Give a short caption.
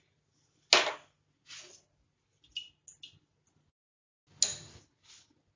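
Kitchen utensils knocking and clinking against a bowl and a steel kadhai: three sharp knocks.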